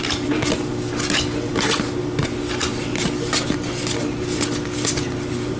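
Panini Hoops basketball cards being flipped through by hand: faint slides and flicks of card against card as each one is moved off the stack, about twice a second, over a low steady hum.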